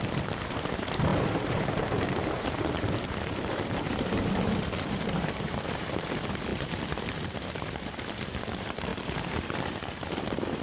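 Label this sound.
rain on tent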